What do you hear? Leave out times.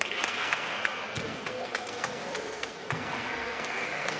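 A basketball bouncing on a wooden gym court, a string of sharp knocks ringing in a large hall, under indistinct voices calling out.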